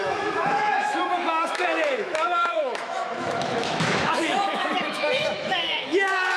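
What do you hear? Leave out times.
Indoor football match in an echoing sports hall: players and spectators shouting and calling, with the ball's kicks and bounces thudding on the hall floor and boards.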